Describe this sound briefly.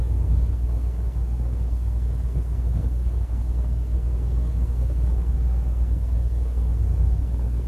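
Domestic cat purring right against the microphone, a steady low rumble while it dozes and is stroked.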